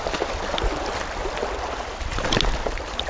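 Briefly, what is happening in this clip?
Shallow stony river running over a riffle, a steady rush of water. A few sharp clicks are scattered through it.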